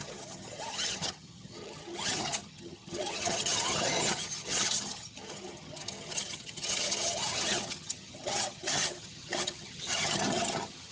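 Redcat Gen7 RC rock crawler's electric motor and gears whining in short, irregular throttle bursts while its tyres scrabble and scrape on rock. The bursts grow louder and closer together near the end as the truck tips over.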